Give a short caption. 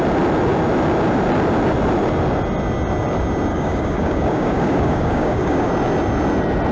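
Onboard sound of an AR Pro 1000 FPV flying wing in flight: heavy wind rush on the airframe's camera microphone, with the steady high whine of its brushless electric motor and propeller underneath, shifting slightly in pitch now and then with throttle.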